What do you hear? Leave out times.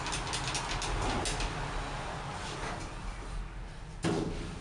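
Otis elevator car at a floor as its doors close.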